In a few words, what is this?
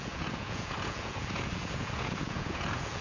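truck engine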